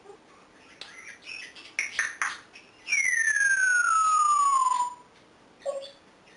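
African grey parrot making a run of clicks and short scratchy sounds, then one long, clear whistle sliding steadily down in pitch for about two seconds. Two short, lower calls follow near the end.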